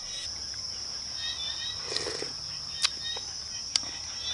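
A steady, high-pitched insect drone, with a few sharp clicks about two and a half and three and a half seconds in.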